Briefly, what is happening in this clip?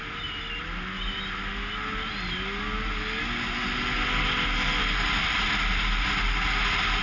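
Arctic Cat Crossfire 1000 snowmobile engine running under throttle, its pitch wandering up and down with speed.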